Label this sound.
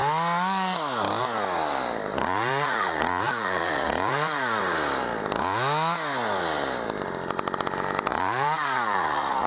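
chainsaw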